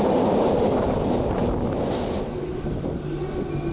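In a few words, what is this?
subway train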